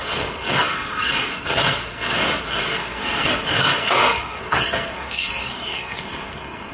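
Guinea pig chewing cucumber: soft, wet crunches about two a second, broken by one sharp click about three and a half seconds in, then a few short high squeaks near the end.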